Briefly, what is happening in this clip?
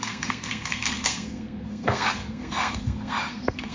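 Slicker brush dragged through a shedding German Shepherd's thick coat, raking out loose undercoat.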